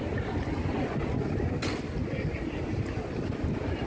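Wind buffeting the microphone, a gusty low rumble. A single sharp click comes a little under halfway through.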